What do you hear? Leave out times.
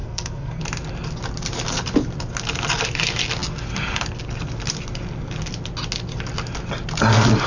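Silvery trading-card pack wrappers crinkling and tearing as a pack is opened by hand: a run of small, quick crackles.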